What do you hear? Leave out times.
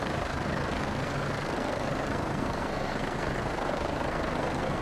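Steady engine and rotor noise from a helicopter filming from the air, a constant rushing noise with a low hum underneath.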